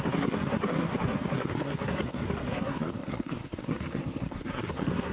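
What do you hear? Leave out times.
Triumph America motorcycle's parallel-twin engine running at road speed, heard from the rider's seat as a steady rumble mixed with wind noise on the microphone.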